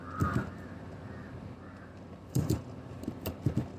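Computer keyboard keystrokes: one sharp key press a little past halfway, then a few lighter taps close together. A brief faint sound is heard in the first second.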